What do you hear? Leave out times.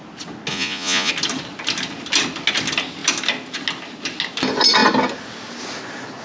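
Metal clicks, rattles and clanks of a boat trailer's tongue jack and coupler as the trailer is hitched onto a truck's tow ball.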